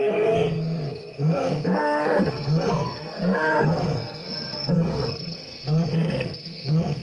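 A lion roaring: a bout of short, repeated grunting calls, about one or two a second.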